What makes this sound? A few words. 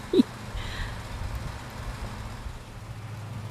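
hum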